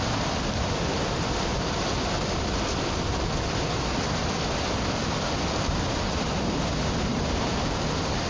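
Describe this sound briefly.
Heavy rain hissing steadily in a thunderstorm.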